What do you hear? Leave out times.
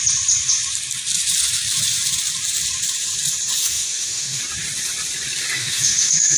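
Forest ambience.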